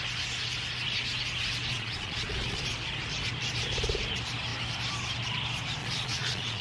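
A flock of budgerigars chattering: dense, unbroken twittering that cuts in abruptly just after the start and runs on steadily.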